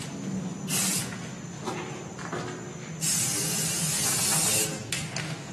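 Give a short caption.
Aerosol spray-paint can hissing in repeated bursts as graffiti is painted on a wall.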